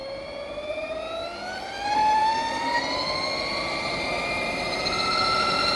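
2020 Harley-Davidson LiveWire's electric drivetrain whining under acceleration. The whine rises steadily in pitch as speed climbs. It sits over wind and tyre noise that grows louder about one and a half seconds in.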